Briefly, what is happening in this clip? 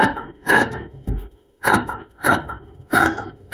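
Large tailor's shears cutting through trouser cloth along a chalk line.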